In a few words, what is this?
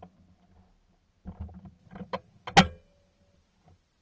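shotgun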